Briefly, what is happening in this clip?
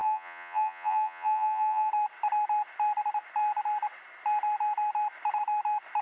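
Morse code–style beeping: one steady tone keyed on and off in irregular groups of short and longer pulses over a radio-like hiss.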